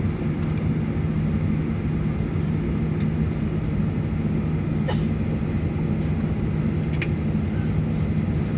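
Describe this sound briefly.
Cabin noise of a Boeing 737-800 taxiing slowly to its gate, a steady low hum with a few light clicks.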